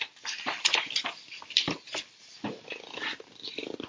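Paper pages of a picture book rustling and crinkling as they are handled and turned, in short uneven crackles, with a quick flutter of soft ticks near the end.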